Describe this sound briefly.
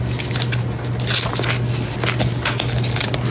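Topps Chrome baseball cards being handled and slid against each other: soft rustling with a few short, sharp clicks, over a low steady hum.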